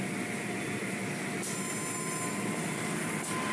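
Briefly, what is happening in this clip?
Automatic tunnel car wash heard from inside the car: a steady rumble of the wash machinery and water, with short bursts of hissing spray striking the car.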